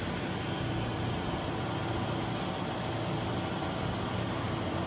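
Steady low mechanical hum with an even hiss, unchanging throughout, from a refrigerated vending machine's cooling compressor and fans.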